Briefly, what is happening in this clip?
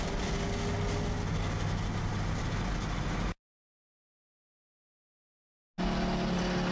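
Car engine and road noise at highway speed, heard inside a moving car, the engine pitch rising and falling as it speeds up and eases off.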